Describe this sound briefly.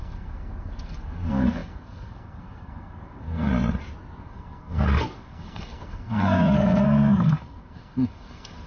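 A series of loud roaring vocal calls with pauses between them.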